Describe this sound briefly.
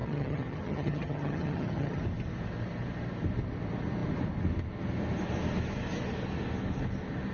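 Steady road and engine noise of a car driving at highway speed, heard from inside the cabin.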